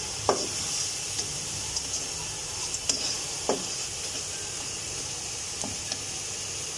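Ginger-garlic and green chilli paste sizzling in oil in a nonstick pan as a spatula stirs and scrapes it, with a few sharp taps of the spatula on the pan.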